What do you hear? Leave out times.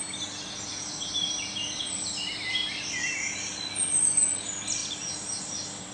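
Several small birds chirping and twittering.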